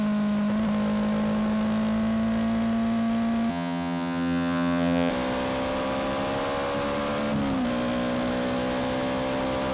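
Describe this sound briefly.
Yamaha MT-125's single-cylinder four-stroke engine running under way at a steady cruise, with wind rush.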